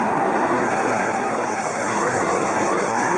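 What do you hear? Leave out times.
Steady road-traffic noise at a busy street.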